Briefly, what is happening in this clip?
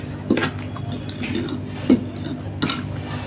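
A metal fork clinking and scraping against a plate while gathering noodles, with several sharp clinks spread through.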